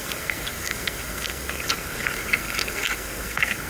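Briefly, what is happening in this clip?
Several dogs chewing and crunching cooked chicken from a shared basket: irregular wet smacks and crunches.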